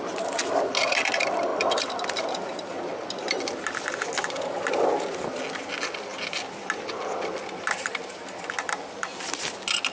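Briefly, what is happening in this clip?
Small metal parts handled by gloved fingers at a lawnmower carburetor's linkage: scattered light clicks and scrapes with soft rustling, as a small fuel-line retainer clip is worked toward its place.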